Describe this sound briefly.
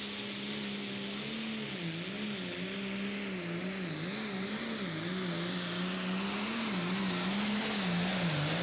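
Allis-Chalmers pulling tractor's diesel engine at full throttle, pulling a sled. Its pitch wavers up and down as the tractor bounces with its front wheels off the ground.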